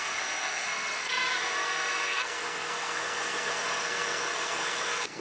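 Fire engine running steadily, with several steady tones over an even noise. About one and a half seconds in, a horn sounds two notes one after the other for about a second.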